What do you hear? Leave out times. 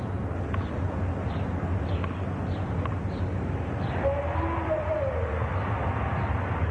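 Tennis stadium crowd murmuring between points, a steady mass of many overlapping talking voices.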